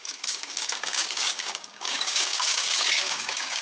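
Loose rubble and rubbish crunching and clinking as someone moves over a debris-strewn tunnel floor: a rapid run of small sharp crackles that grows louder about two seconds in.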